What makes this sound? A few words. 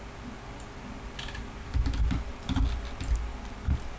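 computer mouse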